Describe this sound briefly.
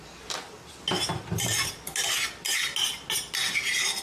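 Kitchen clatter of a metal spoon and dishes.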